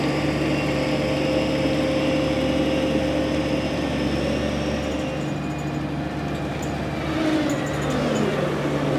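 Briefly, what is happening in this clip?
Claas Lexion 560 combine harvester's engine running steadily, opening with a rush of grain pouring into a trailer.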